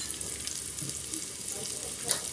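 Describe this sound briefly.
Peeled shallots sizzling gently in hot cooking oil in a pan, the first stage of frying them until fragrant.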